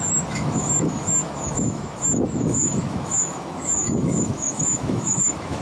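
Eurasian wren nestlings begging: a steady run of thin, very high-pitched cheeps, about two or three a second. Under them, low rumbling gusts of wind on the microphone.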